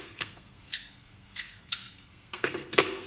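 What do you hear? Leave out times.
Westpoint electric blender's grinder jar running full of dry roasted whole spices.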